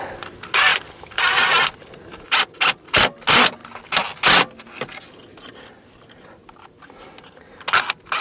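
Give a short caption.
Cordless driver run in short bursts, snugging down the hose clamps on a barbed fitting in 1¼-inch poly water line. Two longer runs come first.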